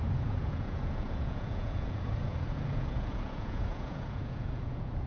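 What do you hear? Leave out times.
City road traffic: a steady low rumble of engines and tyres.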